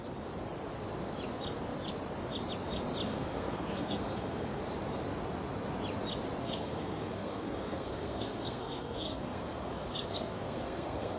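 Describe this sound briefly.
Insect chorus, likely crickets: a continuous high-pitched shrill with scattered short chirps over a soft hiss, steady throughout.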